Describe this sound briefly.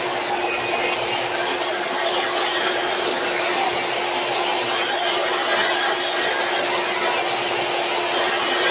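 Sliding miter saw running steadily with a high motor whine while it makes repeated shallow passes through a board to cut a dado with many side-by-side kerfs.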